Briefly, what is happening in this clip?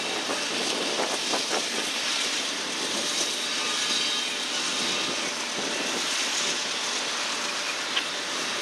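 Loaded coal hopper cars of a freight train rolling past at speed: a steady rumble of wheels on rail with scattered clicks and clanks.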